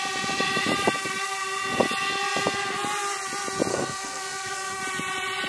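DJI Mavic Air quadcopter's motors and propellers hovering close by, a pretty loud, steady whining buzz of several tones at once, with a few brief thumps.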